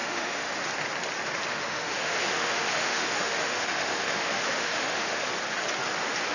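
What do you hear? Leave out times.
Heavy rain pouring down steadily on a paved street.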